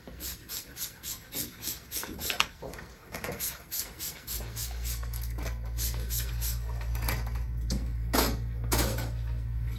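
Hand-held trigger spray bottle misting water onto hair, a quick run of short sprays about three a second, then a few more spaced out. A steady low hum starts about four and a half seconds in and keeps going.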